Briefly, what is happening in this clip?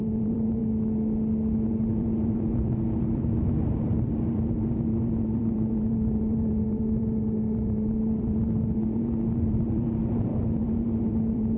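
Multiplex EasyStar RC plane's electric motor and pusher propeller running at a steady throttle, a loud constant drone with air rushing past, heard from on board the plane.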